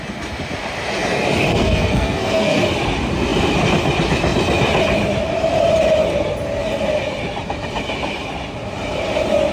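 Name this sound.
train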